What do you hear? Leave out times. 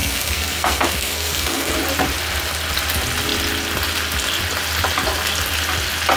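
Canned pork stew with its fat and broth sizzling in a frying pan over browned onion while it is mashed up with a spatula and fork, with scattered light clicks and scrapes of the utensils against the pan.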